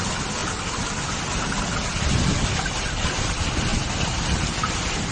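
Heavy rain mixed with hail pelting down in a steady dense hiss, with scattered small ticks of hailstones striking.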